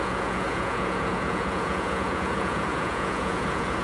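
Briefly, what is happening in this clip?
JR Freight DD51 diesel-hydraulic locomotive's twin V12 diesel engines running loud and close, a steady drone that holds one pitch throughout.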